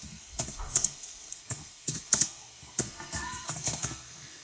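Typing on a computer keyboard: an irregular run of keystroke clicks as a short phrase is typed.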